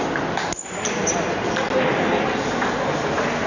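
Table tennis rally: the ball clicking off the rackets and table in turn, with a sharp high ping about half a second in, over a steady murmur of voices.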